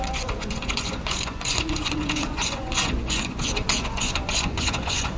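Ratchet wrench clicking steadily, about four clicks a second, as an Allen-head brake caliper mounting bolt is run in.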